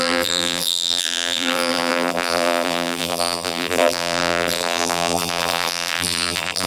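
A basketball being dribbled and bounced on a gym's hardwood floor, many short sharp impacts, among players' shouting voices in a large gymnasium.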